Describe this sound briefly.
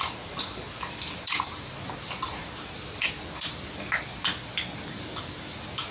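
A person chewing soft bread with the mouth making a dozen or so short wet clicks.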